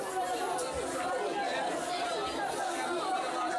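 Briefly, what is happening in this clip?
Congregation praying aloud all at once: many overlapping voices, steady and loud.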